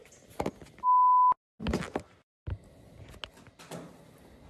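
A steady 1 kHz beep tone about half a second long, set between stretches of dead silence: an edited-in censor bleep. Around it are short knocks and rustles from the phone being handled.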